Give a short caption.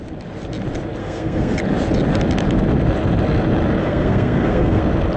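Bicycle riding on pavement: wind rushing over the microphone and the rumble of tyres on asphalt, with scattered small clicks and rattles from the bike.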